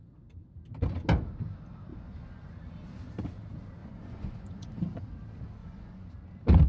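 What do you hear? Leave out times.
Car door sounds.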